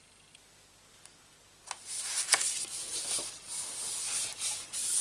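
Hands pressing and rubbing a cardstock panel flat onto a folded card base, then sliding the card across a craft mat: irregular paper rubbing and rustling with a few sharp taps, starting about one and a half seconds in.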